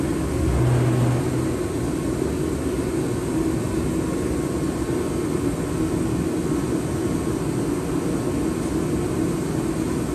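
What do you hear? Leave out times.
Steady mechanical drone with a few faint knocks scattered through it.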